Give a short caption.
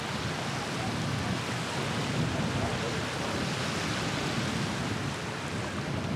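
Steady outdoor wash of wind on the microphone and lake water, with faint distant voices in the background.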